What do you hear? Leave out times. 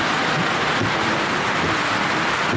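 Heavy rain pouring down in a steady, dense hiss.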